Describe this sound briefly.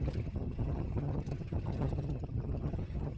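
Wind buffeting the microphone on a fast mountain bike descent, over the rumble of knobby tyres on a dirt trail and a steady clatter of the bike jolting over stones and roots.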